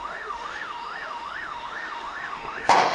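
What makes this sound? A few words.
siren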